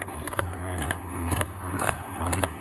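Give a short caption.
Audience clapping: many sharp hand claps.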